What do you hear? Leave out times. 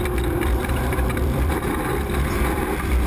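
XY 1100R 4x4 buggy's engine running hard under racing load, loud and continuous.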